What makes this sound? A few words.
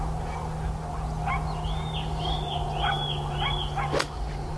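golf club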